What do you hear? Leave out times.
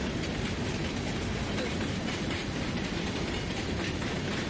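Freight train cars (boxcars, covered hoppers and autoracks) rolling past, a loud, steady noise of wheels on rail.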